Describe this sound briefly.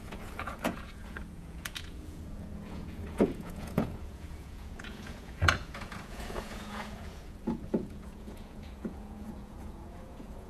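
Scattered light clicks and small knocks as plastic trim clips are unscrewed with a Phillips screwdriver and pulled out of a car's trunk lid carpet liner, over a low steady hum.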